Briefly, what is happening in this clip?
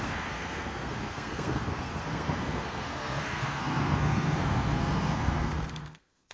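Road traffic and wind noise outdoors.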